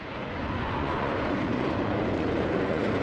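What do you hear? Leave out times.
Loud jet noise from an F-22 Raptor's twin engines as it flies overhead.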